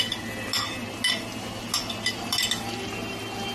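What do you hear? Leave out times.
A metal spoon clinking and scraping against a glass dish as chopped tomatoes are scraped out of it into a frying pan: a string of sharp clinks.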